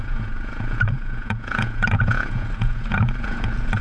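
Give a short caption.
KTM off-road motorcycle engine running steadily while riding over a loose, rocky gravel track, with many sharp knocks and rattles from stones and the bike jolting over them.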